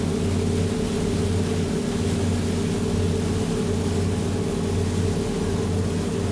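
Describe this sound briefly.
The John J. Harvey fireboat's diesel engines running steadily underway: a loud, deep, constant hum with a slow, regular throb.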